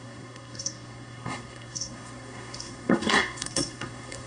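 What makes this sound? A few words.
mouse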